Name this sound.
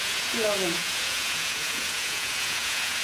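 frying food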